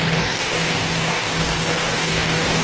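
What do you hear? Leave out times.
Sun Joe SPX3000 electric pressure washer running, its 14.5-amp motor and pump humming steadily under the loud hiss of a 15-degree water jet blasting grime off a concrete sidewalk.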